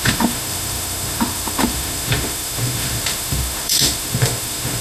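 Light metallic clicks and taps as a Ford C6 transmission valve body and its plate are handled and lined up. A sharper click comes about four seconds in.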